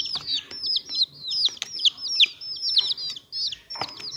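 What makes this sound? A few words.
chick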